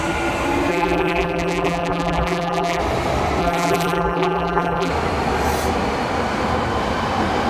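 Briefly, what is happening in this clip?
Nankai electric commuter train accelerating past.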